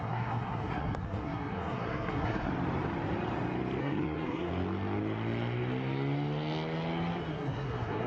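Car engine accelerating hard along the street, its pitch rising steadily for about four seconds before it drops away, over steady road and traffic noise.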